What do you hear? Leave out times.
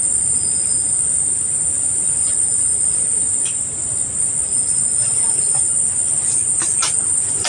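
Steady high-pitched drone of forest insects, with a few faint short high notes over it. Occasional soft knocks and rustles break in.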